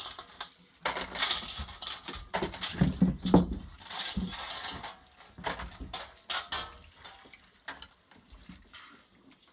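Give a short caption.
Freshwater paddy snails being stirred and scooped by hand in a stainless-steel basin, their shells clattering and clinking against the metal in irregular bursts.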